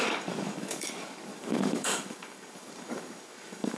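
A few faint clicks and light taps of small glass bottles and tools being handled on a table, the loudest about two seconds in.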